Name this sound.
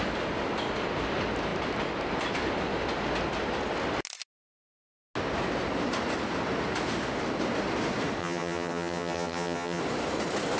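subway train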